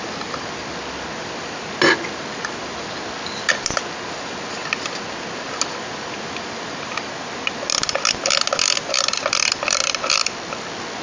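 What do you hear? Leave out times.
Antique pocket watch being handled, with scattered sharp metal clicks from its case and crown.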